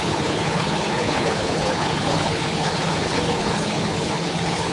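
Circular knitting machines running: a steady, dense mechanical noise with a faint constant hum underneath.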